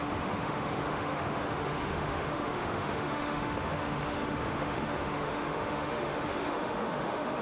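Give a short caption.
Steady, loud rush of wind and motor-and-propeller noise picked up by a camera riding on a foam radio-controlled plane in flight, with a faint steady hum running under it.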